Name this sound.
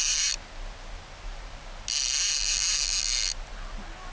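fishing reel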